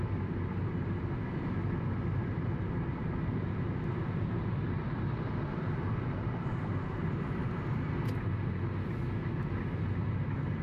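Steady cabin noise of a car cruising at freeway speed: a low rumble of tyres and engine, with a few faint clicks near the end.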